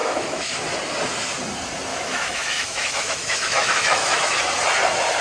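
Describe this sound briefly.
High-pressure washer jet blasting mud off an off-road tyre, wheel arch and alloy rim: a loud hiss of spray that swells and dips as the jet sweeps between rubber, fender flare and metal.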